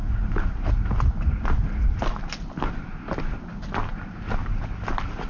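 A hiker's footsteps on a trail: irregular sharp crunches and clicks underfoot over a steady low rumble.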